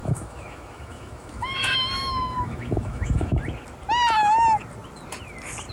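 Two high-pitched bleats from two-week-old American Blackbelly lambs: a level one of about a second, then a louder, wavering one near the middle. A few dull thumps fall around them.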